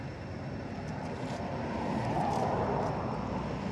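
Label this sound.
vehicle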